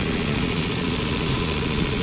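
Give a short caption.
Shoe finishing machine running steadily, its spinning abrasive sanding bob scouring down a leather patch on a leather brogue upper.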